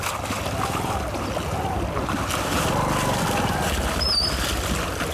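Swimmers splashing through cold canal water with overarm strokes, a steady churning of water.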